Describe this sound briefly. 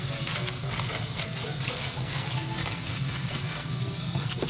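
Pork belly slices sizzling as they fry in a nonstick frying pan, a steady hiss with scattered light clicks.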